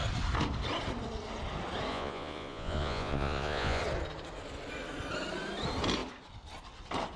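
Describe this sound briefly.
Traxxas X-Maxx electric RC monster truck's brushless motor whining, its pitch rising and falling over and over as it accelerates and slows, with wind rumbling on the microphone.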